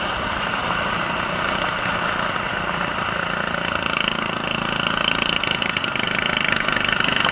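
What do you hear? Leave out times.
An off-road vehicle's engine running as it climbs a loose gravel mountain track, mixed with tyre-on-gravel noise.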